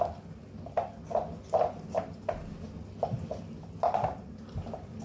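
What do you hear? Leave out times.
A cat licking ice cream out of a cardboard tub.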